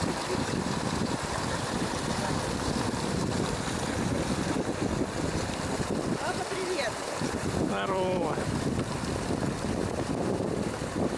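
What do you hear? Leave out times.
Steady rush of water tumbling over the rocks of a cascade fountain.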